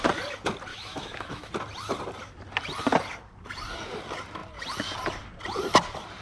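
ARRMA Outcast 4S RC truck's brushless electric motor whining, rising and falling in pitch as it speeds up and slows on dirt, with several sharp knocks from the truck hitting the ground, the loudest about six seconds in.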